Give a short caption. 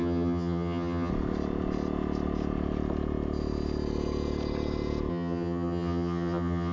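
Steady, even-pitched electrical buzz of a backpack electrofishing machine (a 22-FET inverter shocker) running continuously, with light scraping and clatter over it.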